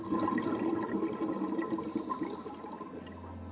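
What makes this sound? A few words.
bubbles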